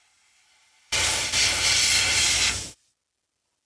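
A short burst of hissing air, a little under two seconds long, starting about a second in, with a low hum beneath it.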